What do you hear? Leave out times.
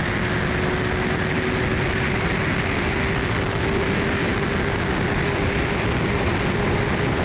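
Heavy wind noise on the microphone at highway speed, with the Kawasaki Ninja ZX-10R's inline-four engine running underneath.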